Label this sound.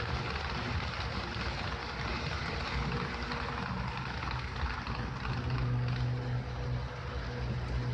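model train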